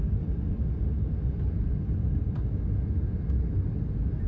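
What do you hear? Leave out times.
Steady low rumble of an Airbus A380's cabin on approach to landing: engine noise and rushing air heard from a window seat.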